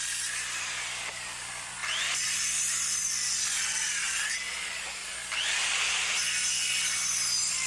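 Handheld circular saw gang-cutting across a stack of wooden rafters, its whine shifting in pitch under load. The cut gets louder about two seconds in and again about five and a half seconds in as the blade bites into more boards.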